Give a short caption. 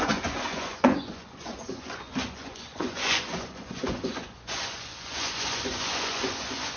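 A cardboard box being unpacked by hand: packing material rustling and crinkling.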